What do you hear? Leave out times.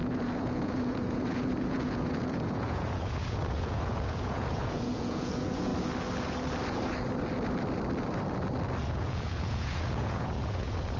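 Sport motorcycle's engine running at high road speed, under heavy rushing wind and road noise.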